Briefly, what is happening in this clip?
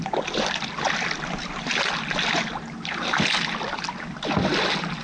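A large tarpon thrashing at the surface beside a kayak, making irregular short splashes.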